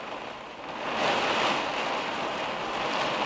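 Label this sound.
rain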